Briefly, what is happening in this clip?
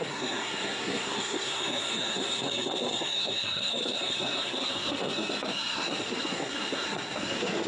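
ScotRail electric multiple unit passing through the station, its wheels clicking steadily over rail joints.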